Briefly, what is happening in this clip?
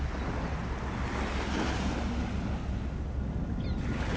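Wind and surf hiss.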